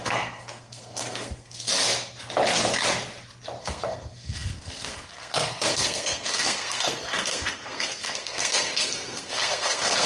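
Gift wrapping being unwrapped by hand: irregular rustling and crinkling of paper and ribbon, the loudest rustles about one and a half and two and a half seconds in.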